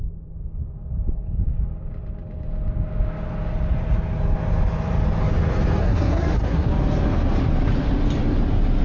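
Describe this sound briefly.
SNCF BB 64600-class diesel locomotive hauling a ballast train past.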